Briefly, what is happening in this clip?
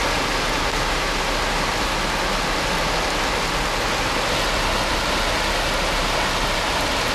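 Fast-flowing river water rushing steadily: an even hiss with no distinct events.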